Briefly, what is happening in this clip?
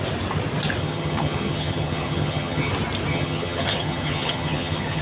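Steady high-pitched insect chirring in the background, with a few sharp clinks of a metal spoon against a ceramic bowl.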